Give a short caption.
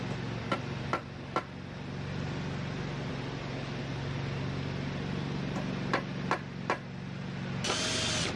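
Cordless drill boring into lumber in short runs.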